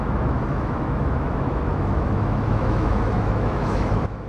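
Steady roadside traffic noise, a broad rumble of vehicles on the highway; it drops off sharply about four seconds in.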